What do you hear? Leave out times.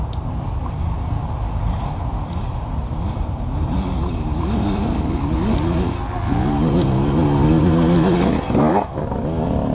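Off-road racing motorcycles riding past one after another, their engines revving up and down.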